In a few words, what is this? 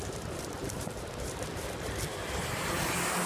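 velomobile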